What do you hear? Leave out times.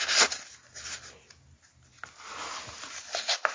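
Paper rustling and rubbing, on and off, as the pages, tags and cards of a handmade journal are handled and turned, with a few light taps.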